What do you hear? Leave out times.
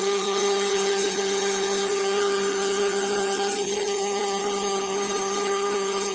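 Spindles of a 1325 double-spindle CNC router running with a steady high whine.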